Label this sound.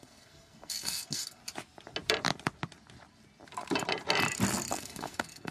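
fishing reel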